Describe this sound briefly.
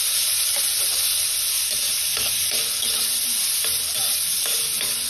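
Garlic and red onion frying in oil in an aluminium wok, a steady sizzle, with a metal ladle clicking and scraping against the pan as they are stirred.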